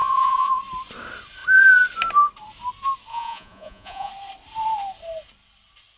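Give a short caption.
A person whistling a meandering tune in single notes that step and slide up and down.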